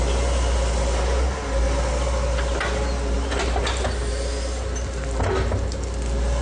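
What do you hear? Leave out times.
Doosan wheeled excavator running steadily under digging load, a low engine rumble with a steady hum above it. A few sharp knocks cut through.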